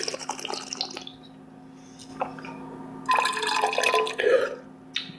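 A mouthful of red wine being slurped and swished in the mouth to taste it, drawing air through the wine: two wet, bubbly spells, each about a second long, a few seconds apart.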